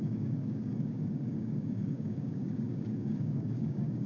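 Steady, low-pitched cabin drone of an Airbus A330 in flight, engine and airflow noise heard from inside the passenger cabin.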